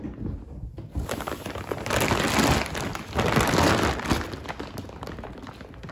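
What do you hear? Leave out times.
A cardboard box being opened and a compressed faux-fur bean bag chair in a plastic bag pulled out: cardboard flaps and packing tape rustling and tearing, plastic wrapping crinkling, with a couple of short thuds.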